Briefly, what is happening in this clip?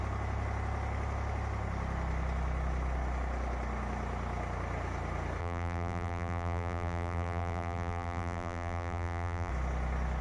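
Eicher three-cylinder diesel engine driving a generator, running steadily under a water-resistance load test.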